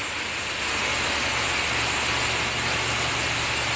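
A ship's generator engine running in the engine room: a loud, steady mechanical drone with a constant low hum underneath.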